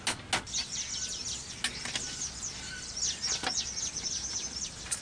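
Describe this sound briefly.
Hand-tool work on a bamboo wall.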